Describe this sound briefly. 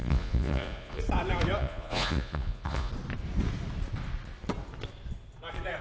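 Basketball dribbled on a hardwood gym floor: many sharp bounces scattered throughout, mixed with voices.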